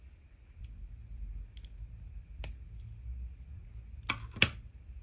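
Scattered light clicks and taps of small plastic model parts and tools being handled at a workbench, the loudest two close together just before four and a half seconds in, over a low steady hum.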